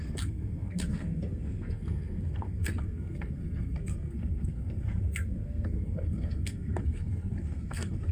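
Close-miked chewing of rice and stew eaten by hand, with irregular sharp wet mouth clicks about once or twice a second over a low steady hum.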